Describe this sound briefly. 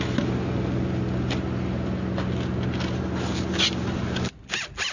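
A steady low machine hum with light scrapes and clicks of a plywood panel being handled and set into place.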